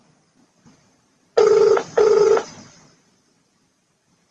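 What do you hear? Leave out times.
Telephone ringing tone.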